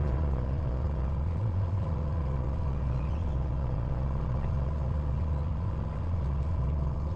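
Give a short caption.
Small fishing boat's engine running steadily with a constant low hum, while the pot hauler winds in the rope of a string of lobster pots.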